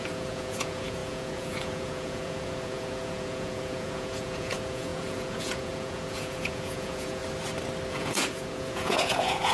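Light handling taps on the plastic shell of a mini USB humidifier, then about eight seconds in a sharp plastic click, and a moment later a second click followed by a brief plastic scrape as the top is pulled off the body. A faint steady hum runs underneath.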